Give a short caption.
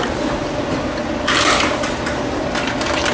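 Short, scattered rustles and clatters of kitchen handling as bacon bits are shaken onto pulled pork in an aluminium foil pan, over a faint steady hum.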